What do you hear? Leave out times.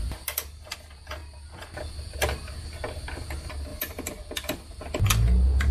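Scattered light clicks and taps of a small plastic-and-metal Aisin door stabilizer being handled and fitted to the edge of a Toyota AE86 door.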